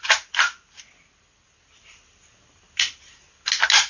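Sharp mechanical clicks from a partly reassembled Byrna HD air pistol's trigger and firing mechanism, worked by hand to check that it fires. Three quick clicks, a pause of about two seconds, then a single click and a fast run of clicks near the end.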